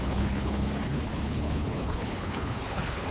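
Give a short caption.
Car engine and tyre noise heard from inside the cabin while moving slowly in heavy traffic.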